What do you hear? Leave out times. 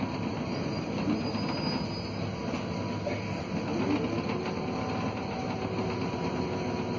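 Volvo B7RLE city bus heard from inside the cabin, its Volvo D7C diesel engine and ZF Ecomat automatic gearbox running under way.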